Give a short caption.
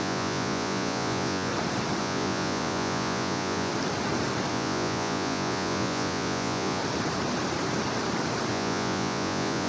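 A creek running fast over rocks and small rapids: a steady, unbroken rush of water.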